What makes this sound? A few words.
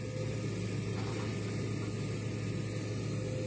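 excavator engine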